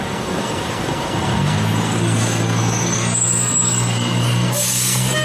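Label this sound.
fire truck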